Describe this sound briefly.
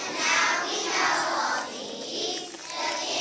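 A kindergarten class of young children singing together as a group.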